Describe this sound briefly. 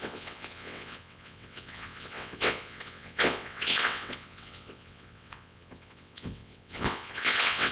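Hands squishing and kneading a mass of slime packed with small foam beads.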